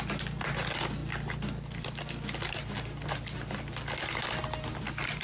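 Rustling and crinkling of crinkly material handled by hand, with many irregular small clicks, over a steady low hum.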